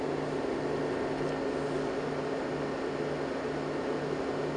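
Steady hum and fan noise from running bench test equipment, with a low hum that pulses on and off about twice a second.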